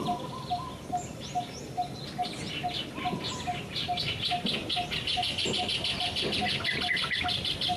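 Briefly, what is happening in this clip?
Outdoor birdsong.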